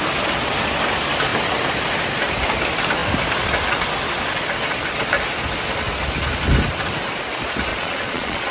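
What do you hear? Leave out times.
Heavy downpour of rain mixed with hail in a strong wind: a loud, dense, steady roar, with deep gusts buffeting the microphone now and then.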